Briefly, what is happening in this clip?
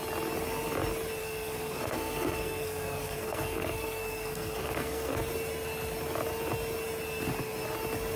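Electric hand mixer running steadily at its lowest speed, its motor giving a constant whine, as it beats egg yolk batter.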